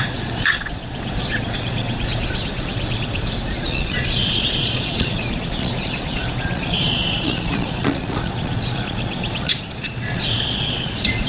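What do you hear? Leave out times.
Birds singing and chirping in repeated phrases over a steady outdoor background, with a few sharp knocks.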